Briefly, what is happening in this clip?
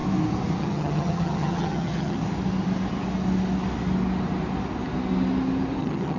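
Comeng electric suburban train pulling into a station platform, a steady rumble of wheels and running gear with a low motor hum, easing slightly as it slows.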